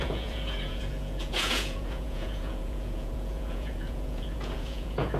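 A short, loud scraping rustle about one and a half seconds in and two quick knocks near the end, over a steady electrical hum.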